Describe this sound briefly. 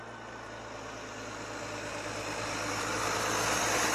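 Fully loaded logging truck with its diesel engine driving past.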